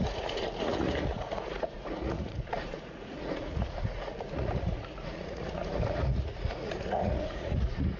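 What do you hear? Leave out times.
Cyclocross bike ridden fast over a dirt and sandy track, heard from a handlebar-mounted camera: a steady rumble of tyres on the loose surface, with wind buffeting the microphone and the bike rattling over bumps.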